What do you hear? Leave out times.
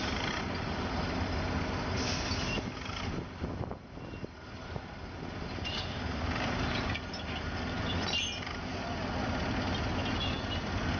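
Forklift engine running as the forklift moves about close by, rising and falling in level, with a few sharp clanks later on.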